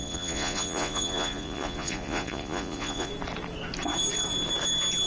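A person chewing food close to the microphone, with irregular wet mouth clicks and smacks; a sharper click about three and a half seconds in.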